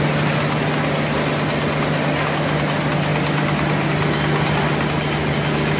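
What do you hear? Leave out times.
Machinery of a can-printing production line running steadily: conveyors and automated machines with a constant low hum under an even mechanical din.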